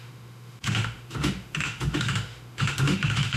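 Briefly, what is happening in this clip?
Typing on a computer keyboard: quick runs of key clicks in bursts.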